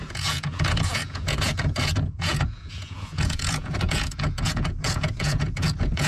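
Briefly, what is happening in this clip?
Hand ratchet clicking in quick irregular runs as a nut is run down and tightened, with metal scraping, over a steady low hum.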